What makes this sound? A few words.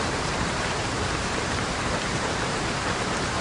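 rain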